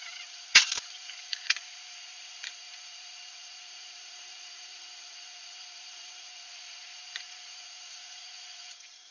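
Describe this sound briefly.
Sped-up audio of handling a refrigerator compressor while its oil drains: a steady high hum with scattered clicks and knocks.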